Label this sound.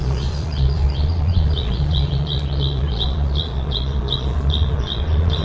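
chirping animal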